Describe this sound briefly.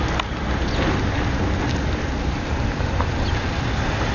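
2009 Toyota Tacoma pickup driving slowly around a paved lot.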